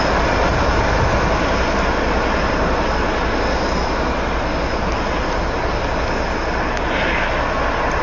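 CN diesel freight locomotive running steadily as it approaches, a constant low engine rumble with a faint high whine over it and a few light ticks in the second half.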